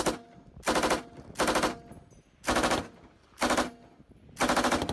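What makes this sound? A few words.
machine gun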